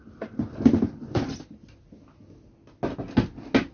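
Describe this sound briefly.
A glossy cardboard gift box being handled and opened.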